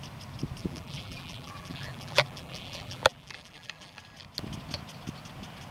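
Lawn sprinklers ticking rapidly and evenly as they turn, over a steady hiss of spray, with two sharper clicks a little after two and three seconds in.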